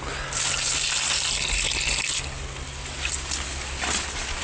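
Water splashing onto leafy garden plants for about two seconds as they are watered, followed by a few scattered drips.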